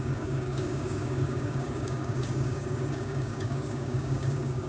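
Shrimp and skirt steak sizzling on the open grate of a pellet grill over a steady low hum. A few light clicks of metal tongs come through.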